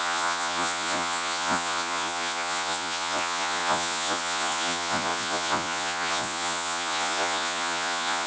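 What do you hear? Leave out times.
Mixed seafood (prawns, squid, hake, mussels and monkfish) sizzling in a hot frying pan while it is stirred with a wooden spoon, a steady frying hiss broken by occasional sharp pops and clicks.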